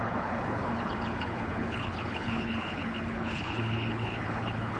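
Steady outdoor background noise, with a faint hum and whine from the Trimble VX Spatial Station's drive that comes and goes in short runs as the instrument steps across its scan grid.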